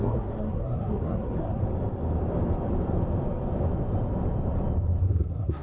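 Airliner flight deck noise during landing: a steady, loud rumble of engines and airflow, with a brief sharper noise about five and a half seconds in.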